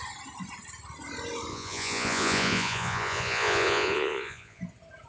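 A motor vehicle passing close by on the bridge: engine and road noise swell to a peak about two and a half to three and a half seconds in, then drop away quickly about four and a half seconds in.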